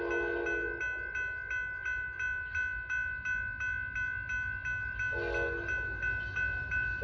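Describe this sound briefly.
Railroad crossing bell rings steadily throughout. Over it, the horn of an approaching Amtrak San Joaquins train led by NPCU cab car 90278 blows two long blasts, a short one and a final long one: the standard warning for a grade crossing.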